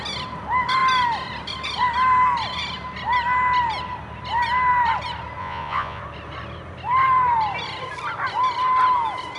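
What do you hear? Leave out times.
Repeated animal calls.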